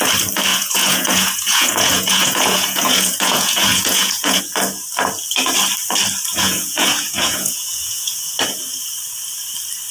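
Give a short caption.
Urad dal poured into hot oil in a metal kadai with a burst of sizzling.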